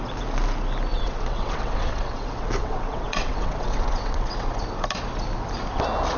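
Scattered clicks and knocks of a knife and hands working a whole plucked goose on a wooden board tabletop, over a low steady rumble.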